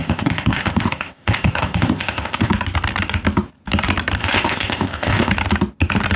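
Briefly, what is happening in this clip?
Fast touch-typing on a Nuphy Air 75 V2 low-profile mechanical keyboard with brown tactile switches.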